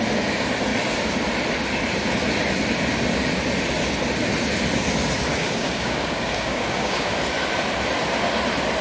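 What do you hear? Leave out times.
An Indian Railways express train's passenger coaches passing at speed.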